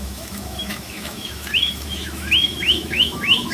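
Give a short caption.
A songbird singing faintly.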